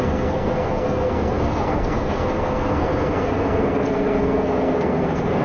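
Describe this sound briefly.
Interior of a Nova Bus LFS city bus under way: a steady drivetrain whine over engine and road noise.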